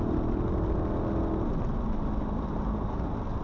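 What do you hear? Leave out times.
Car driving, with a steady low rumble of engine and road noise.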